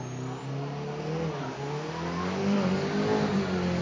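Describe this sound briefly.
Turbocharged diesel drag-racing pickup with a mechanical inline injection pump doing a burnout.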